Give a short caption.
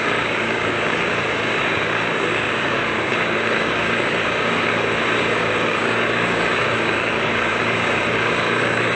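Quad bike (ATV) engine running steadily while riding along a dirt trail.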